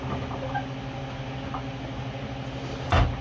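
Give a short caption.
Scissor-type motorcycle lift being let down under a dirt bike.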